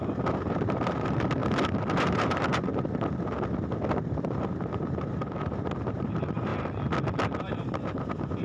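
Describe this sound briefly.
A car driving at speed: wind buffets the microphone over steady road and engine noise, with a faint steady whine.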